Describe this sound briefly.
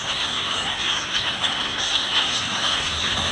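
A large flock of small dark birds calling all at once.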